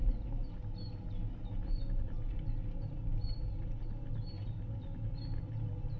contact microphones on metallic elements of abandoned electricity pole
Utenos rajono savivaldybė, Utenos apskritis, Lietuva